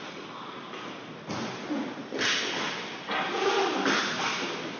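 Inline hockey play around the net: sticks and a puck clacking, with skate wheels scraping on the plastic sport-court floor. The sharp clacks start about one and a half seconds in and come in a quick run of about five, echoing in the rink.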